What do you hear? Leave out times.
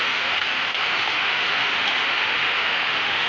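Garlic cloves and tomato wedges sizzling in oil in a wok over an open wood fire: a steady frying hiss.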